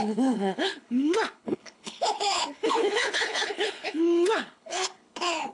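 A baby who has the hiccups giggles and laughs in repeated short bursts.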